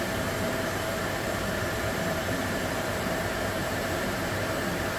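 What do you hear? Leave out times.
Steady background hum and hiss with two faint, thin whining tones.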